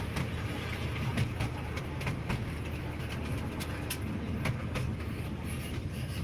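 Railway carriage running along the track: a steady low rumble from the wheels, with frequent clicks and rattles.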